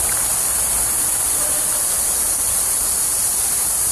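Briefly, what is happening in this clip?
Steady high-pitched insect chorus of tropical rainforest, a continuous even buzz.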